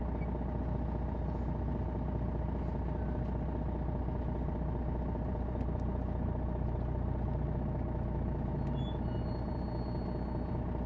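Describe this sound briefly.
Detroit Diesel Series 60 engine of a 2001 MCI D4000 coach running steadily, heard from on board the bus, with a low drone and a steady whine that hold unchanged.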